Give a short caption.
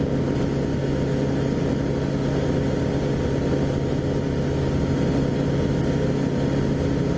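Skyranger Classic microlight's engine and propeller running steadily, heard from inside the cockpit in flight.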